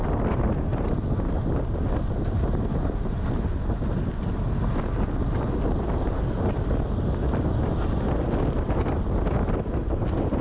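Steady, loud wind buffeting the microphone of a bicycle descending at speed, with a faint high-pitched whine coming in twice.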